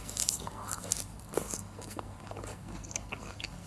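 A person biting into a large orange wedge and chewing it: a scattered run of short, wet biting and chewing clicks.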